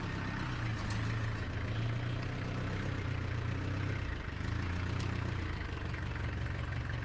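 A vehicle engine idling steadily, with a small shift in its pitch about four and a half seconds in.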